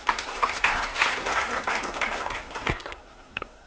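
Brief applause from a small audience, a dense patter of hand claps that dies away about three seconds in.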